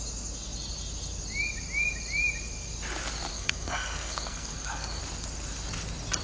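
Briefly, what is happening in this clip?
Steady, rhythmic chirping of insects.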